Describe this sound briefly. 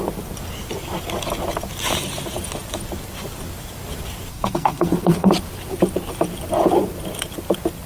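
Leather strap being worked through a metal buckle.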